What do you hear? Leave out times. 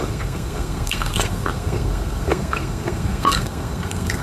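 Soft, close-miked chewing of duck-fat Brussels sprouts: faint wet mouth clicks and small crunches.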